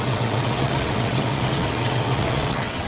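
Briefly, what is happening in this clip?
Heavy truck's diesel engine running steadily at idle, with a few short knocks or air hisses.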